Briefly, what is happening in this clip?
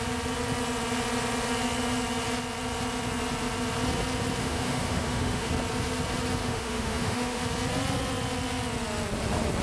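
Walkera Tali H500 hexacopter's motors and propellers running in flight, a steady hum with wind rush over it, heard close from the onboard camera.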